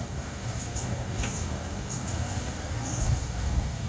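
Outdoor ambience: wind rumbling on the microphone, with short high chirps repeating every half second or so. A single sharp click comes about one and a half seconds in.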